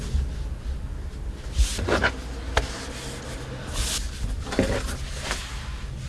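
Kitchen work sounds: scattered rubbing and light knocks over a steady low hum.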